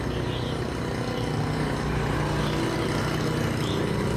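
Hikoki CG27 brush cutter's small two-stroke engine running and being throttled up, a little louder from about two seconds in. The owner says the throttle is not opening fully and the throttle cable needs adjusting.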